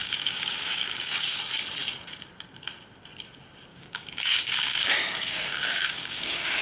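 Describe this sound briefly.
Coiled rolls of dry soap shavings crushed in the hands, crunching and crumbling into flakes: one long crunching bout, a short pause.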